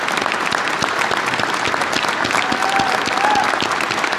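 A crowd applauding. One pair of hands close to the microphones claps loudly and evenly, about three times a second, over the general clapping through the first half.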